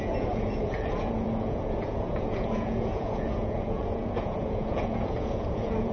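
Busy convenience-store ambience: a steady low rumble of room noise with indistinct customer chatter in the background.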